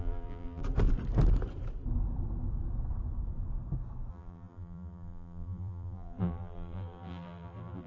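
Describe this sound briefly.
A car collision recorded by a dashcam.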